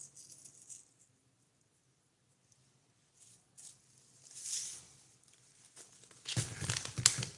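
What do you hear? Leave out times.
Crinkling and rustling of something being handled and torn, in irregular bursts with quiet gaps between.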